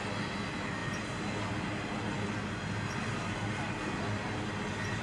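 Freight train rolling past close by at speed, its empty cars giving a steady, loud noise of wheels on rail.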